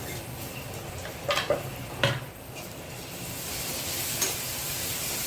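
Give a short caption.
Chopped spring onions sizzling and frying in hot oil in a kadhai.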